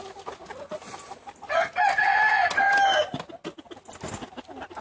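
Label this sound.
chicken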